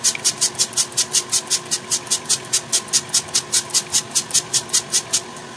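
A shaker shaken rapidly over a metal baking tray, scattering a white seasoning: a fast, even run of short rattling hisses, about five or six a second, that stops shortly before the end.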